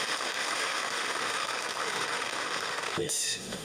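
Crowd applauding: a dense, steady patter of many hands clapping that dies away a little after three seconds in.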